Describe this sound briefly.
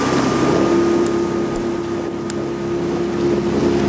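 Outboard motor of a coaching launch running steadily.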